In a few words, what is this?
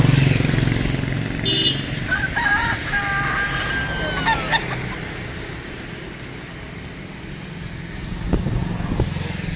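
rooster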